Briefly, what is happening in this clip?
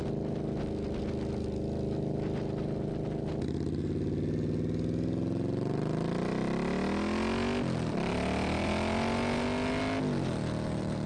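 Indian Scout V-twin running through a Dean Speed Rampage slip-on exhaust.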